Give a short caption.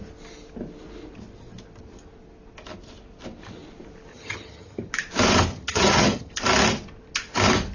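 Electric drive motors and plastic gearing of a CaDA C51018 remote-controlled brick tank whirring as it drives on its tracks.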